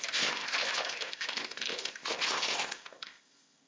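Shiny plastic packaging bag crinkling as it is handled and unwrapped by hand. The crinkling stops about three seconds in, and a light knock follows near the end.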